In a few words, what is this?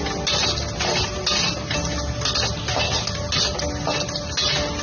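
frying food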